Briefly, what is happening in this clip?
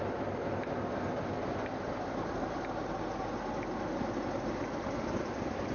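Class 47 diesel locomotive engine running steadily beside the platform.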